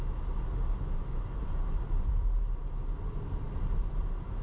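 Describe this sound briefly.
Porsche Cayenne on the move: a steady low rumble of engine and road noise.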